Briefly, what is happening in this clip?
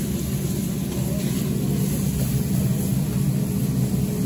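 Steady low mechanical drone, as from kitchen machinery.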